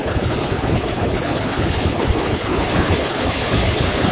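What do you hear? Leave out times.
Steady rushing of Athirappilly Falls and the river below it, mixed with gusty wind noise on the microphone.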